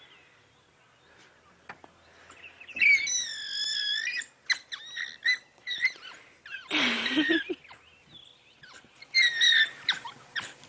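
African wild dogs squealing high-pitched in several bouts, starting about three seconds in, with a louder, rougher cry about seven seconds in. These are submissive begging calls made over food at a kill.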